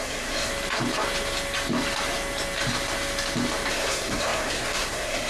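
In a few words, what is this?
paper pages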